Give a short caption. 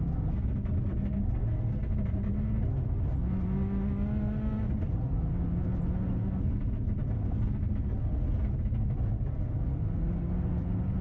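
Subaru Impreza N11 rally car's turbocharged flat-four engine heard from inside the cabin under hard acceleration.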